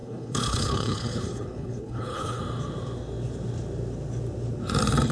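A man snoring in his sleep: breathy snores starting about half a second in, again at about two seconds, and once more near the end.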